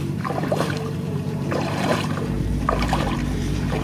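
Feet sloshing and splashing through shallow muddy water in repeated wading steps, with a steady low hum underneath.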